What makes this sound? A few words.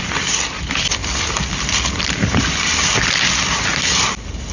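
powder crushing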